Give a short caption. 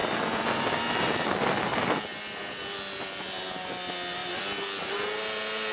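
Sport motorcycle engines revving in quick repeated blips on the starting grid.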